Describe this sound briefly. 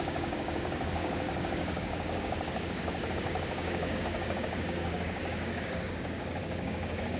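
Tracked rice combine harvester's diesel engine running steadily: a continuous low hum with a few steady tones above it.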